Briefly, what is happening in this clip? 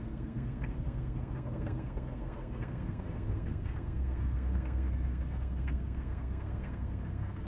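Low, steady droning rumble with faint, irregular clicks over it.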